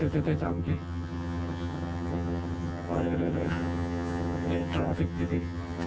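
Steady low rumble of a motorbike ride, engine and wind noise on the microphone, running under the whole stretch.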